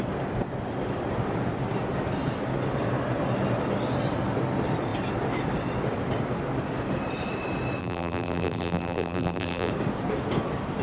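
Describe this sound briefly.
R142 subway train running past on the tracks, a continuous rumble with repeated clacks of the wheels over the rails.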